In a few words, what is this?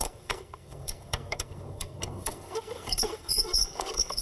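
hand tool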